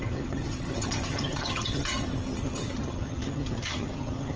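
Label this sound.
clinks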